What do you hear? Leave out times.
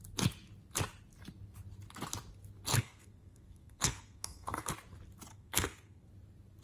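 Glossy slime pulled and peeled out of the cells of a plastic ice-cube tray by fingers: a run of sharp, sticky clicks and pops at an irregular pace.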